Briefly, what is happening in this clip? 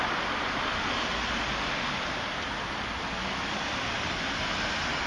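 Steady rush of passing road traffic.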